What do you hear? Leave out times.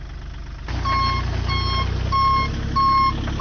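Mini excavator's diesel engine idling.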